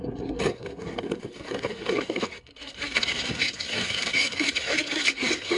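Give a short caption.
Harsh, irregular scraping and rubbing right against the plane-mounted action camera: contact noise from the camera or airframe being rubbed or handled.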